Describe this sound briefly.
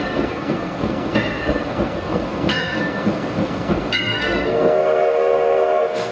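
Steam locomotive.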